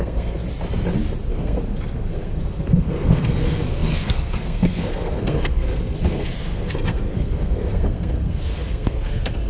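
Steady low rumble of a car moving along a rough street, with scattered knocks and one sharp knock about three seconds in.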